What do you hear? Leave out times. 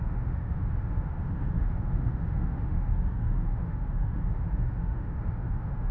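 Steady road noise inside a moving car's cabin: a low tyre and engine rumble under the even hiss of the air conditioning.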